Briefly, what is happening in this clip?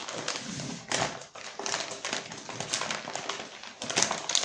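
White padded mailing envelope crinkling and rustling as hands open it and rummage inside.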